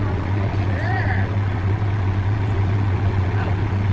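A fire truck's diesel engine idling with a steady low hum. Faint voices are heard over it about a second in.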